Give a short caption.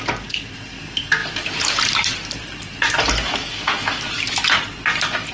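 A wooden spatula stirring thick cow-leg nihari in a large aluminium pot: wet sloshing of the stew, with irregular knocks and scrapes of the spatula against the pot.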